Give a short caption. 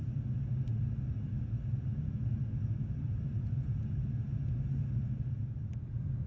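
Steady low rumble of an Airbus A350-900's cabin in descent: airflow and engine noise heard from a seat.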